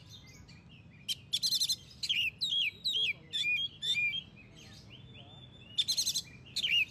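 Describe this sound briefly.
Male Oriental magpie-robin (kacer) singing loudly.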